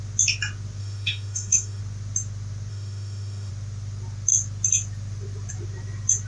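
Computer mouse clicking sparsely and irregularly: about a dozen short sharp clicks, some in quick pairs, grouped around half a second in, around two seconds in and around five seconds in. A faint steady low hum lies under them.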